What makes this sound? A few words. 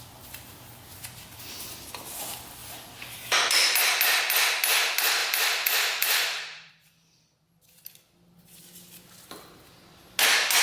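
hammer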